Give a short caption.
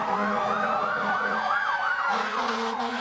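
Several fire truck sirens wailing at once, their pitches rising and falling out of step with each other.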